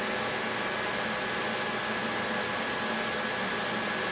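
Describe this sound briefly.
Steady hum of fans or ventilation.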